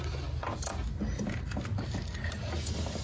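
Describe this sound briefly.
Scattered small clicks, taps and rustles of hands and metal working a new TFI ignition module into place on the distributor in an engine bay, over a low steady hum.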